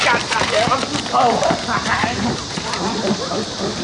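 Several people's running footsteps slapping on asphalt in a quick, uneven patter, growing fainter as the runners move away.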